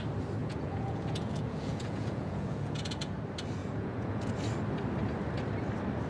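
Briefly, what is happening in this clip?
Steady low mechanical drone with a faint hum running through it, broken by scattered short clicks and taps.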